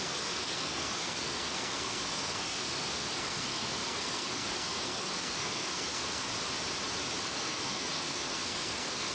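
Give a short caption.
Steady rush of Nabegataki, a wide curtain waterfall, pouring into its plunge pool, heard from the hollow behind the falling water. A loud, even hiss that does not change.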